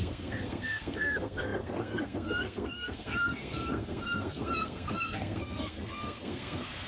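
Beagle puppy giving a run of short, high cries, about three a second, slowly falling in pitch, over wind noise on the microphone.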